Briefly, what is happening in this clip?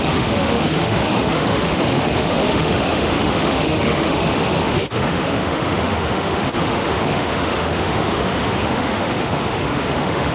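Steady rush of flowing river water, loud and even.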